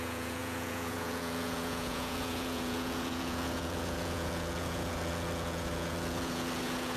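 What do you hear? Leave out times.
V-6 aircraft engine on a test stand turning its propeller at full power during a run-up: a loud, steady drone.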